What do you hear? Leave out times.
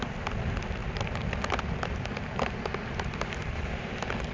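Heavy hurricane surf breaking, with strong storm wind: a loud, steady rushing noise, peppered with frequent sharp crackles.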